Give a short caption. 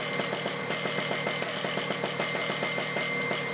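Vittorazi Atom 80 two-stroke paramotor engine, started on the ground: a few sharp clicks.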